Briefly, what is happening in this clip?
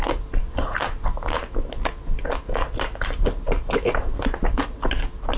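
Close-miked biting and crunching into a frozen ice pop, with chewing of the icy pieces.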